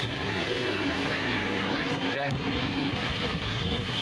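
A vehicle engine running steadily, with wind on the microphone.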